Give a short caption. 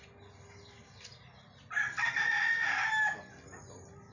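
A rooster crowing several times.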